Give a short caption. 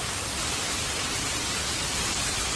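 Heavy rain falling in a steady downpour.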